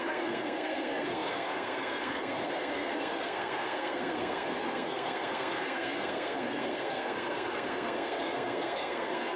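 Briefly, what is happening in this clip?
Passenger train behind an EP2K electric locomotive running past at speed: a steady rolling noise of coach wheels on the rails, with occasional clicks over rail joints.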